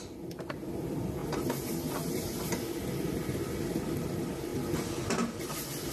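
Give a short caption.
A steady low hum runs throughout, under a few sharp clinks and knocks of utensils against a stainless steel cooking pot.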